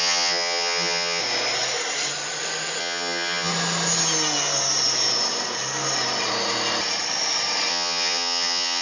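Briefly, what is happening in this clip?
Table saw running and cutting wooden boards, its sound shifting as each board is fed through the blade.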